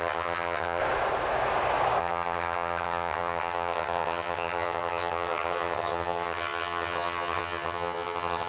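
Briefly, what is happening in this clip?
Outdoor ambience: a steady rushing haze that swells and eases, with insects chirping faintly and rapidly in the background.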